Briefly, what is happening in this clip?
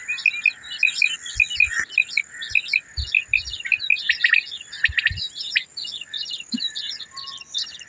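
Quail calling: a fast run of short, evenly spaced high chirps.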